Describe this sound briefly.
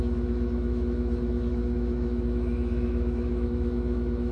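Steady electrical hum, several even tones over a low rumble.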